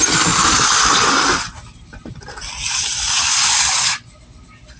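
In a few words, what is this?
trowel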